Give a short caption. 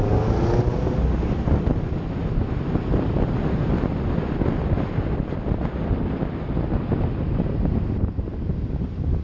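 Subaru WRX STI's turbocharged flat-four engine pulling hard.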